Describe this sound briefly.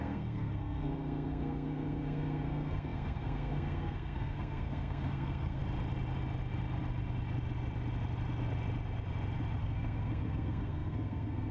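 Harley-Davidson Iron 883's air-cooled V-twin running under way at road speed, heard from the rider's seat with wind on the microphone.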